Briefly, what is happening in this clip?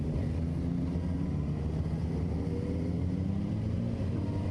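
Motorcycle engines pulling away from a standstill.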